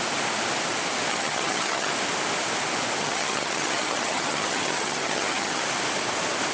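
White water of a steep mountain stream cascading over boulders: a loud, steady, even rush of water close to the microphone.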